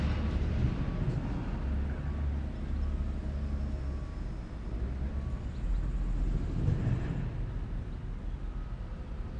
Lipica, Sežana, Slovenia - Sežana quarry
Quarry in Sežana. Microphones Lom Usi Pro.